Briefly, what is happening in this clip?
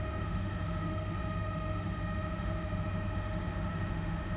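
Bell 206 JetRanger helicopter in steady flight, heard inside the cabin: the dense low drone of the rotor and transmission, with a steady high whine from the turbine engine over it.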